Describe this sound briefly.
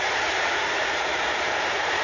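A freight train of open coal wagons rolls past close by, with the loud, steady rolling noise of its steel wheels on the rails.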